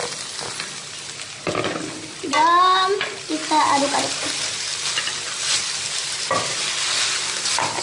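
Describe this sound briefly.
Fried noodles and greens stir-fried in a wok over a gas flame: a steady sizzle with frequent clicks and scrapes of a wooden spatula against the wok.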